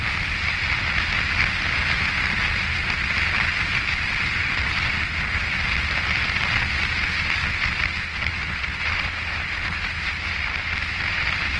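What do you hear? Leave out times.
Wind rushing over the camera microphone on a moving Yamaha FJR1300 motorcycle, over a low drone from the bike's inline-four engine and tyres.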